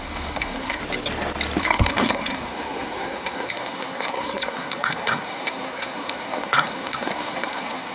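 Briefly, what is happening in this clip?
Small plastic speed-cube pieces clicking and tapping as they are handled and set down on a wooden tabletop, with brief rustles of a paper towel wiping them clean.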